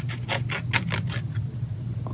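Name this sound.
glue bottle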